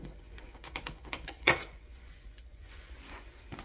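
A quick run of light clicks and taps as a charging cable's plug is handled and seated in a portable power station's AC charging input. The loudest tap comes about one and a half seconds in.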